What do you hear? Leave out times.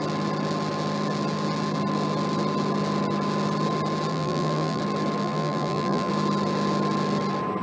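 Inside a Class 185 diesel multiple unit on the move: the steady drone of its Cummins QSK19 diesel engine and drivetrain with a high whine over the rumble of the wheels.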